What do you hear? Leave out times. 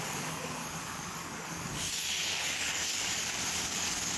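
High-pressure water jets from a touchless car wash's spray arm hissing against a car, rinsing off the foam.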